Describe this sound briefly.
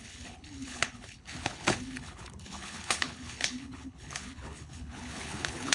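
Plastic bubble wrap being cut with scissors and pulled off a cardboard box: crinkling and tearing with many sharp snips and clicks.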